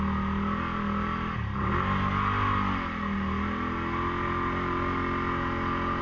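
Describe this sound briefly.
Can-Am ATV's V-twin engine pulling hard through deep water, its revs falling and rising again several times with the throttle, over the steady wash of water splashing around the machine.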